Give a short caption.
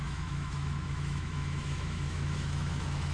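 Ventrac compact tractor running under load with its Tough Cut mower deck cutting overgrown grass.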